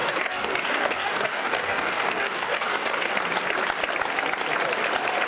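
Audience applauding steadily, many hands clapping in a dense, even stream.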